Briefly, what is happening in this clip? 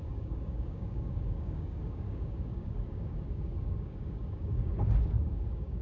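Steady low road rumble inside a car cruising on a smooth highway.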